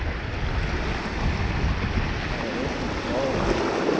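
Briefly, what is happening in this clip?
Shallow creek water rushing over rocks in a riffle, a steady watery hiss.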